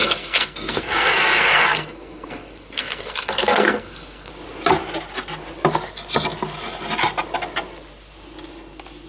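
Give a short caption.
Cardboard box being handled and opened, with rubbing and scraping of cardboard and a scatter of small knocks.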